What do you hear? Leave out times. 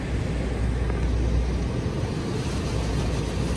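Automatic tunnel car wash heard from inside the car's cabin: a steady rush of water spray and wash machinery over the body.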